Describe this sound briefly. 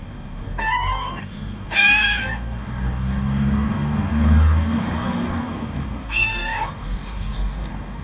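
White street cat meowing repeatedly while being stroked, giving short meows, some in quick runs of two or three, over a steady low rumble.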